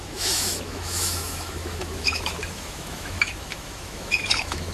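Homemade gourd water pipe bubbling and gurgling as it is smoked: a few airy swells, then small scattered pops, over a steady low rumble.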